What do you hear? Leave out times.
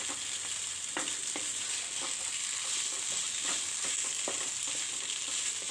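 Mashed potato and onion filling sizzling in a frying pan as a wooden spatula stirs and scrapes through it.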